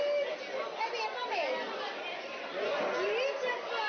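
Indistinct voices and chatter in a busy restaurant dining room, with voices rising and falling in pitch.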